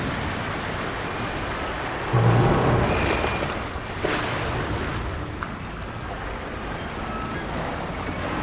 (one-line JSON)
{"title": "Lisbon, Portugal - waves with metallic harbour", "date": "2017-03-06 22:04:00", "description": "Waves crashing against the shore with a mettalic harbour creeaking in the background. Tejo river, Lisbon. Recorded with the onboard XY mic of a Zoom H6.", "latitude": "38.71", "longitude": "-9.14", "altitude": "1", "timezone": "Europe/Lisbon"}